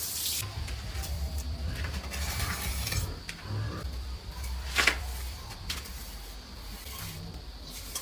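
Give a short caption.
Water from a plastic watering can splashing and spraying onto cement and mortar, among scattered scrapes and taps of a trowel on the fresh floor.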